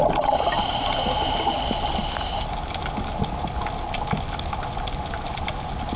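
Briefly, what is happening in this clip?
Scuba diver breathing through a regulator underwater.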